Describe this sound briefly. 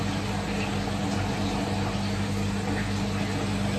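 Siemens Siwamat XS 1060 front-loading washing machine running with its drum turning a load of wet laundry: a steady low hum.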